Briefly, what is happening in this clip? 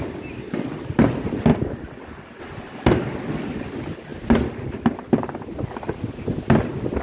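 Aerial firework shells bursting in the distance.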